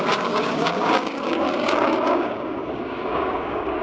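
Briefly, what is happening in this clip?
MiG-35 fighter jet engines roaring in a flypast.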